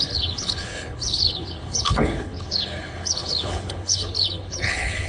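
Birds chirping: repeated short, high, falling notes in small clusters. A single sharp knock a little over one and a half seconds in.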